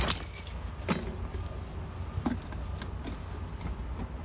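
Steady low rumble of a car cabin, with a few sharp knocks and rustles from a phone being handled. The loudest knock comes about a third of half a second in.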